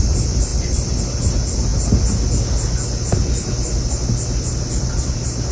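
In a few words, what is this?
insects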